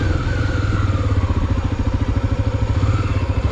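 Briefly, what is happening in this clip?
Honda XR250 Tornado's single-cylinder four-stroke engine running at low revs.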